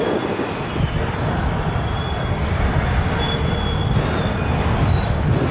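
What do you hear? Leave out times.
Rail train of flatcars loaded with welded rail rolling slowly past, backing up. Steady rumble of the cars with high-pitched wheel squeal that comes and goes, and wind buffeting the microphone.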